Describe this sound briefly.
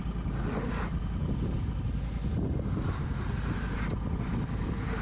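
The engine of a portable bandsaw sawmill running steadily.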